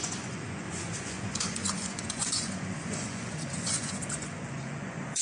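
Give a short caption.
Sharp clinks and knocks of tools and hands on a sheet of mirror glass.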